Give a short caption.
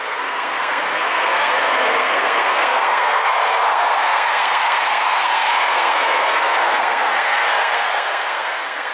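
Train running on the line through the station.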